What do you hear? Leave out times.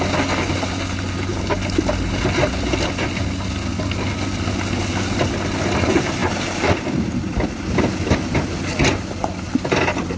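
Heavy diesel engine of a tipper dump truck running steadily while broken rock slides and clatters out of the raised bed.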